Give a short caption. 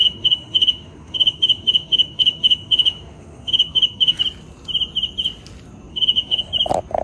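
A single insect chirping.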